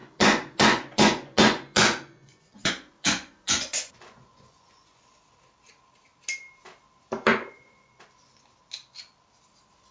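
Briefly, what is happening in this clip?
Sharp metallic clicks and clacks of hand tools working on an old pocket knife's steel blade, bolsters and liners as it is taken apart.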